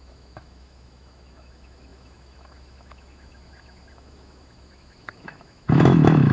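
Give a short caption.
Backpack brush cutter's small petrol engine being pull-started and failing to catch.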